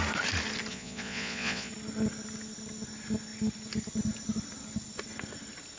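Tropical forest ambience: a steady high insect drone with a faint low hum beneath it. Footsteps crunch on dry leaf litter in the first half-second, followed by a few faint scattered ticks.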